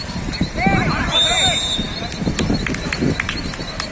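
Players' shouts and calls on an outdoor football pitch, rising and falling in pitch, over dense low thumping and rumble on the microphone. A short, steady high tone sounds about one and a half seconds in, and a run of sharp clicks follows in the second half.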